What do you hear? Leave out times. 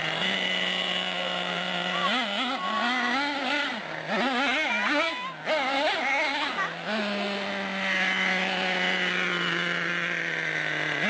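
Small O.S. nitro engine of a Traxxas Revo RC monster truck, high-pitched and buzzing, revving up and down repeatedly as the throttle is worked.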